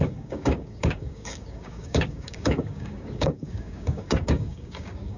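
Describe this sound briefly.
A large cleaver-style knife chopping into the husks of green coconuts to cut them open. It lands as about ten sharp strikes at uneven intervals.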